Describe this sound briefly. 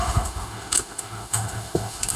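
Steel pick tool scraping and clicking against the rusty bore of a dual-piston brake caliper while prying the rubber piston seal out of its groove. There are a few sharp clicks.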